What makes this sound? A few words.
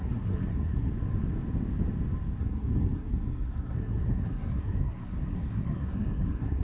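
wind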